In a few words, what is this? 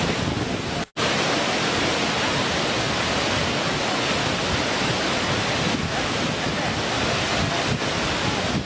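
waterfall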